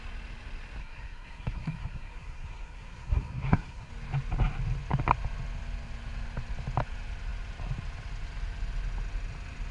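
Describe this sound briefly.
Caterpillar 262D skid steer loader's diesel engine idling, a low rumble with a steady hum, broken by scattered knocks and clatters, with two busier clusters of them.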